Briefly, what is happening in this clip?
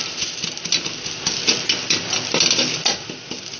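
Wooden spatula scraping and tapping against a steel pot as it crushes crisp, dry fried onions, a quick irregular run of scrapes and clicks over a steady hiss.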